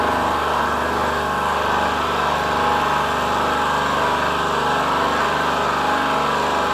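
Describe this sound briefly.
Hydraulic power supply running steadily, driving an HKS TR 90 tilt rotator through its hoses as the rotator tilts under test.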